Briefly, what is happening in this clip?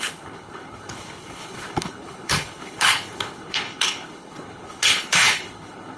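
Plastic retaining clips of an MSI Thin A15 B7V laptop's bottom cover snapping loose as a plastic pry pick works along the edge.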